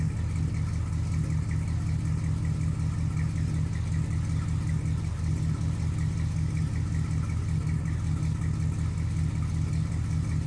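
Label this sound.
car engine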